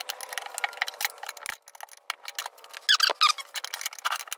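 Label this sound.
drill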